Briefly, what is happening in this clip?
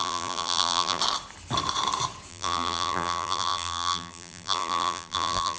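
Dental drill handpiece whining in about five stop-start bursts.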